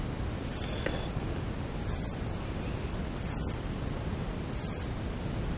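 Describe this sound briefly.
An insect calling at night.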